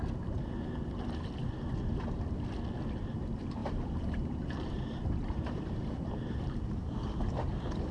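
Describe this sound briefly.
Wind buffeting the microphone over choppy bay water.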